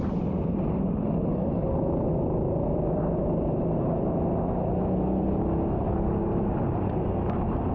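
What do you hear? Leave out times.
Racing kart engine running hard, its revs rising and falling.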